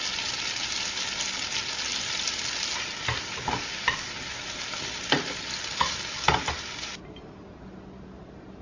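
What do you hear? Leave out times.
Garlic, onion and cherry tomatoes sizzling in oil in a nonstick frying pan, stirred with chopsticks that click and scrape against the pan.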